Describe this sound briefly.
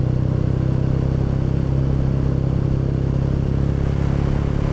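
Mahindra Mojo's 295 cc single-cylinder engine pulling under way, its exhaust note climbing with the revs and dropping briefly several times, as at gear changes.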